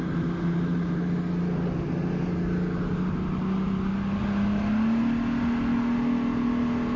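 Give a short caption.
Yamaha 200 outboard motor driving a boat under way.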